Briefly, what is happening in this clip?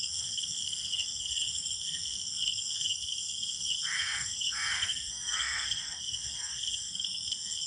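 Common quail calling.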